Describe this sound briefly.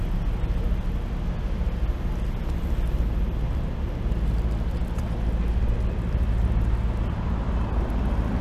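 Steady outdoor city ambience: a continuous low engine rumble with a haze of traffic and river noise above it, no single event standing out.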